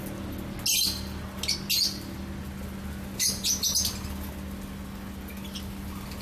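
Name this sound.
budgerigar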